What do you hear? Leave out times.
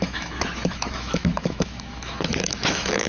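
A large dog and a kitten play-wrestling on a tatami mat.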